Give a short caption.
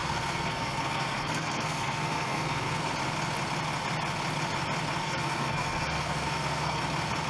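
2008 International 7500 bucket truck's MaxxForce 10 9.3-litre inline-six turbo diesel idling steadily, with a steady whine over it.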